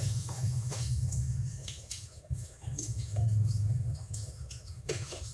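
Oil sizzling steadily in a frying pan as glutinous rice flour balls (karioka) fry, with several sharp clicks of metal tongs against the pan as pieces are lifted out.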